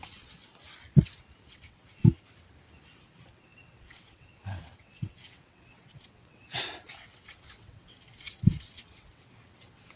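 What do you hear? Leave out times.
Footsteps and rustling in dry leaves and grass.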